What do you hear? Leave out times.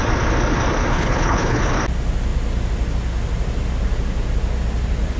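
Volvo B9R multi-axle coach under way, a steady mix of diesel engine rumble and road and wind noise heard from inside the cabin.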